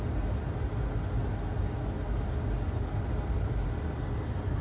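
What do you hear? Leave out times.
Hot air rework station blowing steadily on a logic board to melt the solder under a small chip: a continuous airy rush with a deep low rumble and a faint thin whine.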